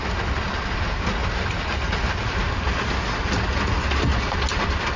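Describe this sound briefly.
Steady low rumble inside a small car's cabin.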